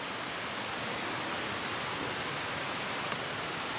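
Fast-flowing creek rushing steadily, an even hiss of water that grows slightly louder.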